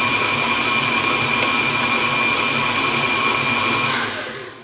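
Tilt-head stand mixer running, a steady motor whine as it beats icing in a steel bowl; it is switched off about four seconds in and winds down.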